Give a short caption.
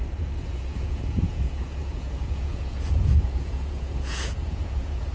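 Steady low vehicle rumble.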